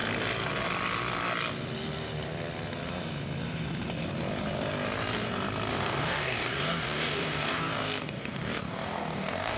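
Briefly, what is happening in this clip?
Racing quads of the over-450 cc class running on a dirt track, several engines overlapping. They rise and fall in pitch as the riders accelerate and back off through the corners.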